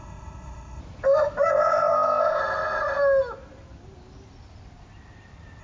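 A rooster crowing once: a short first note, then a long held cock-a-doodle-doo lasting about two seconds that falls away at the end. Faint birdsong lies underneath.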